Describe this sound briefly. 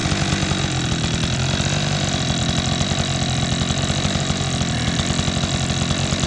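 Husqvarna 576 XP two-stroke chainsaw running steadily at an even speed.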